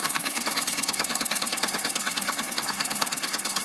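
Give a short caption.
Toy live-steam engine running steadily, its flywheel spinning: a fast, even beat of exhaust steam over a steady hiss.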